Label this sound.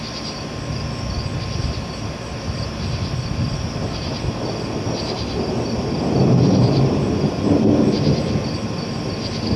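thunder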